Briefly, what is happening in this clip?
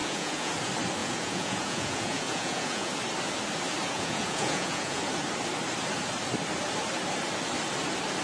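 Floodwater rushing down a street in a steady torrent.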